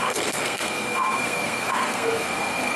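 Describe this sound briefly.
Guillotine-style dog nail clipper snipping a young puppy's claws: a series of sharp clicks, often in quick pairs, with short faint squeaks between the snips.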